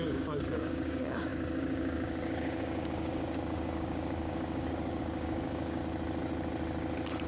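An engine idling steadily, a low even drone that cuts off abruptly just before the end.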